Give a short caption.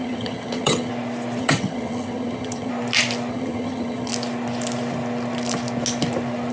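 Homemade slime being kneaded and stretched by hand, giving irregular sticky squishes, clicks and pops.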